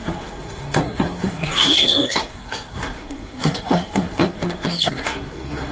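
Wooden treadle handloom being worked: a run of irregular wooden knocks and clacks from the treadles and frame, with a short squeak about one and a half seconds in.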